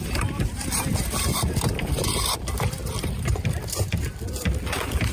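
Roofing tear-off shovel prying and scraping old asphalt shingles off a roof, with irregular scrapes, cracks and knocks as the shingles and nails tear loose.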